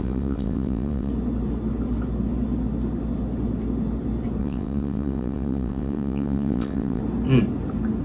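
Steady low hum of indoor room and appliance noise, with a faint steady tone in it. A few small clicks come through, along with a short low sound about seven and a half seconds in and a sharper click near the end.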